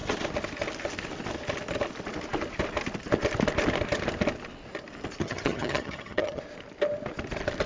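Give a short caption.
Santa Cruz Bullit electric mountain bike ridden along a rough forest trail: tyres rumbling over dirt and roots, with the bike's chain and parts rattling and many sharp knocks from hits.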